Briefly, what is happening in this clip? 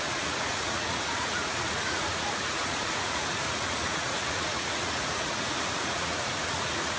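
A wide, stepped waterfall rushing steadily as water pours over the rock ledges: a loud, even roar.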